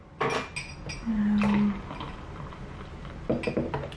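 Small clicks and knocks as the plastic screw cap is twisted off a paper carton of oat drink, with light clinks of a metal spoon against a glass. A short low hum comes about one and a half seconds in.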